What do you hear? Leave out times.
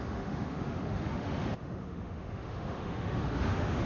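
Small surf waves breaking and washing up a sandy beach.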